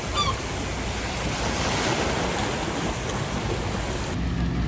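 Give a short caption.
Small waves lapping and washing against a rocky shore, with some wind noise.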